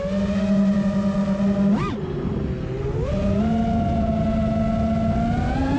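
FPV quadcopter's four Hypetrain Blaster 2207 1800kv brushless motors spinning Dalprop 5145 props, heard through the onboard GoPro: a buzzing whine whose pitch follows the throttle. There is a quick sharp rise and fall about one and a half seconds in, and the pitch climbs near the end.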